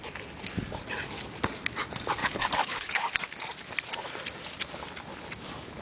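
A large American bully dog running and playing on grass, with quick running footfalls and sharp clicks and rattles, densest one and a half to three and a half seconds in.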